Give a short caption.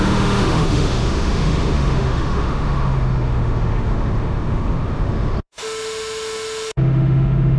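Supercharged 5.4-litre V8 of a 1999 Mustang GT, heard from inside the cabin.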